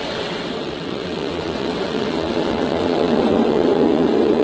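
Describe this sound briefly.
Concorde's four Olympus 593 turbojets at full takeoff power with reheat, heard from inside the flight deck on the takeoff roll.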